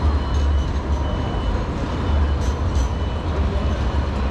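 City street traffic: a steady low rumble of passing vehicles, with a few faint high-pitched tones and light ticks above it.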